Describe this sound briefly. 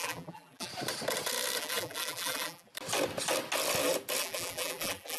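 Hitachi cordless impact driver driving screws into pine boards in several runs. The later runs are short bursts, one after another.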